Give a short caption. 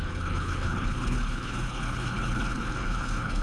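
Honda NT700V Deauville's V-twin engine running while riding, with steady wind rumble; the engine note shifts up and down a few times as the throttle changes.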